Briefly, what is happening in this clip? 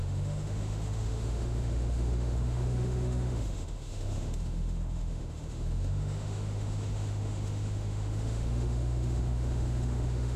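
Jabiru LSA-55 light aircraft's engine and propeller running at low taxi power, heard from inside the cockpit. The engine note steps up and down several times as the throttle is worked.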